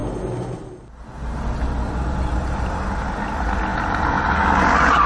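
Car road and engine noise recorded by a dashcam inside a car in traffic: a steady rumble that drops out briefly about a second in, then grows gradually louder toward the end.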